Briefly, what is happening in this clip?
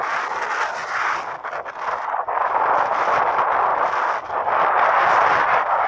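Wind rushing over the microphone of a camera mounted on a moving bike.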